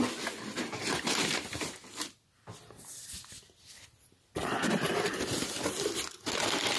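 Cardboard box flaps being opened and crumpled packing paper rustling and crinkling as it is handled, with a brief pause in the middle; the crinkling is loudest near the end.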